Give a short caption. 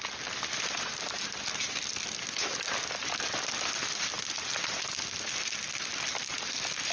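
A small fire of dry grass tinder and twigs catching and crackling, with the rustle and crunch of dry grass and sticks being handled.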